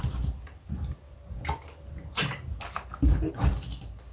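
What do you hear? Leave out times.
Paperback book being handled, with pages rustling and turning and a scatter of soft knocks and thumps.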